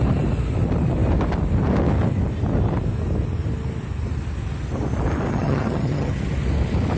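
Wind buffeting the microphone of a moving road vehicle, with vehicle and traffic noise underneath; it eases a little around the middle.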